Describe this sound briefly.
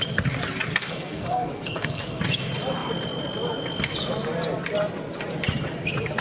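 Fencers' feet stamping and sliding on the piste during a foil bout, with sharp clicks and knocks throughout and voices in the hall.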